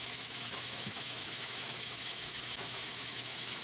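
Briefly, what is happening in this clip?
Cornmeal-coated catfish fillets deep-frying in hot oil in a skillet: a steady sizzle with occasional crackles and pops.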